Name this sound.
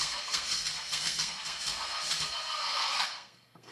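engine starter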